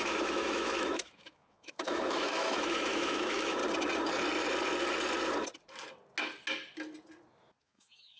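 Drill press motor running while its twist bit cuts into a small steel block held in a machine vise. There are two drilling passes, one stopping about a second in and a longer one from about two to five and a half seconds in, followed by a few sharp metallic clicks.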